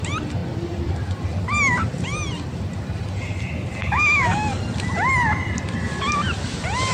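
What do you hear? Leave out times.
Newborn kittens mewing: many short, high-pitched mews, each rising and falling in pitch, repeating throughout and at times overlapping from several kittens at once.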